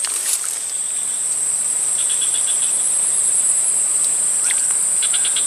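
Steady, high-pitched chirring of insects in the swamp grass. Short repeated chirping calls join in near the end.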